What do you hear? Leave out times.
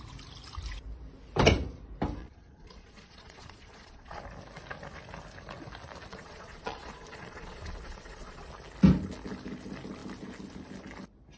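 Water poured from a jug into a cooking pot, splashing onto a plate that holds down stuffed vegetables and grape-leaf rolls. It comes in several separate pours, with two sharp knocks of crockery or pot in between.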